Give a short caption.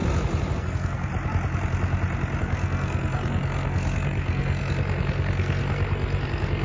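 Mahindra 575 DI tractor's four-cylinder diesel engine running steadily under heavy load, pulling a fully loaded sugarcane trailer.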